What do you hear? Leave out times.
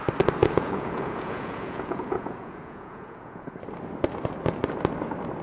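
Fireworks display: many sharp pops and bangs at irregular intervals over a continuous rumble of bursts.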